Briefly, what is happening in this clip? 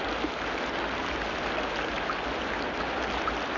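Steady, even rush of water noise with no rise and fall in loudness.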